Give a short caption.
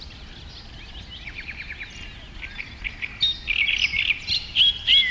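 Songbirds singing.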